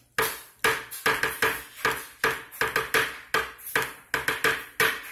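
A metal spoon knocking repeatedly against a plastic mixing tub as peanut butter is scraped off it, a quick run of sharp taps about three a second.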